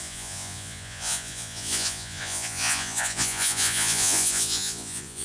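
Rubber pet brush rubbing through a cat's fur and against the cardboard box it lies in: irregular rustling and scratching, with a cluster of sharper scratches from about two seconds in.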